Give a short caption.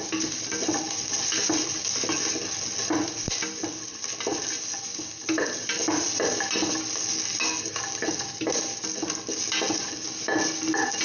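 Green bell pepper pieces, shallots and garlic sizzling in hot oil in a metal pan while being stirred, the utensil clicking and scraping against the pan over and over.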